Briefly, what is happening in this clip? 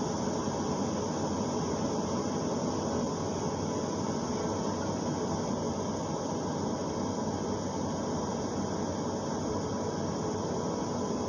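MRT Line 3 train running at speed, heard from inside the passenger car: a steady, loud rumble of wheels on rails with a constant hum over it.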